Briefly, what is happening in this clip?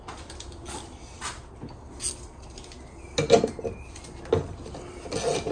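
Ratchet and socket undoing the 15 mm retaining nut on a windscreen wiper arm: a run of sharp clicks at irregular spacing.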